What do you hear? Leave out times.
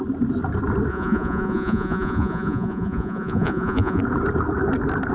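Underwater noise picked up by a diving camera.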